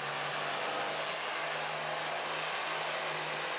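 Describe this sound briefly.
Ford farm tractor's diesel engine running flat out under heavy load as it drags a weight-transfer sled: a loud, steady exhaust with a hissing edge.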